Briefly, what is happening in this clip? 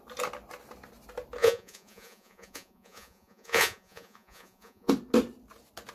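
Hard plastic parts of a Dyson V6 cordless vacuum being handled and fitted together: irregular clicks, knocks and light rattles, with several sharper snaps as pieces seat.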